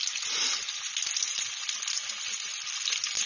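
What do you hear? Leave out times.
Battered green tomato slices deep-frying in hot oil: a steady high sizzle with frequent small crackles as the oil bubbles around them.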